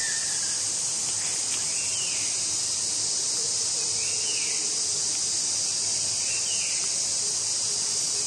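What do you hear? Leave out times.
Steady high-pitched drone of an insect chorus.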